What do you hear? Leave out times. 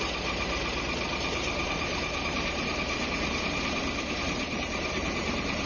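ShaktiFarm paddy thresher running at full working speed, driven by a Sonalika DI 42 RX tractor's diesel engine: a loud, steady mechanical din with a constant high whine.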